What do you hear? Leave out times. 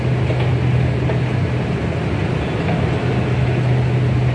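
Steady mechanical hum and rumble of a running escalator and the metro station's machinery, with a low drone that drops out briefly a couple of times.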